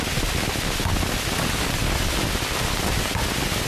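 A basketball bouncing on stone paving: a few irregular thumps over a steady hiss.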